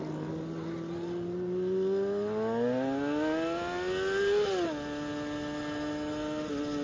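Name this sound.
motorcycle engine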